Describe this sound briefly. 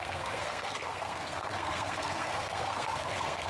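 Steady rush of running water, like a flowing stream.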